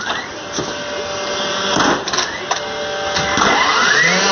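DeWalt 18V cordless flywheel nail guns: the flywheel motors spin up with a rising whine and hold a steady whine. Nails fire with three sharp shots, about two seconds in, at about three and a half seconds, and just before the end.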